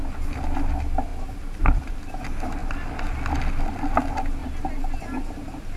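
Outdoor background: low, uneven wind rumble on the microphone with scattered faint clicks, and a single sharp knock about one and a half seconds in.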